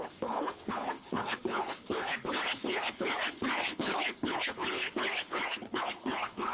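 Spatula stirring thick melted glycerin soap base in a frying pan, rhythmic scraping and sloshing at about three strokes a second as alcohol is worked in.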